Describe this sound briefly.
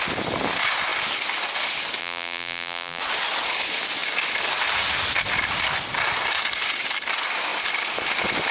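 Skis sliding and scraping over packed snow during a downhill run: a steady, loud hiss.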